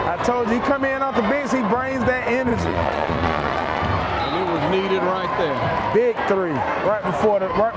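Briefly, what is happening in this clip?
A basketball bouncing on a hardwood gym floor in sharp knocks, over the steady chatter and shouts of a crowd in a large gym.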